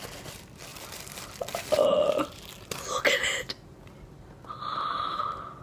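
Thin clear plastic packaging bag crinkling as a soft foam squishy toy is worked out of it. A couple of short vocal sounds come partway through, and a brief hum near the end.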